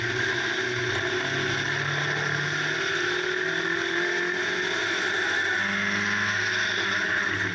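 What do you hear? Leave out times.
The engine of a 1600-class banger racing car revving up and down under hard driving, heard from inside its stripped cabin. A few sharp knocks and clatters come along the way.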